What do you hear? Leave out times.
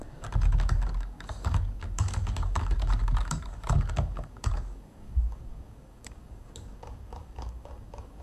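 Computer keyboard being typed on in irregular bursts of keystrokes with short pauses between them.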